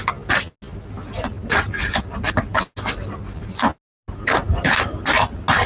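Tarot cards being shuffled and handled: a string of faint, irregular card clicks and snaps, with a short pause a little after three and a half seconds in.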